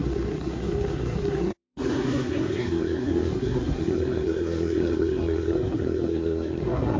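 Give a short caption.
An engine running steadily.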